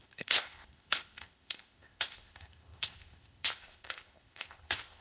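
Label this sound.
twigs snapping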